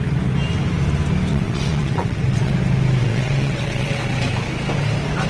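A motor vehicle's engine running steadily, a low hum, with a few faint clicks.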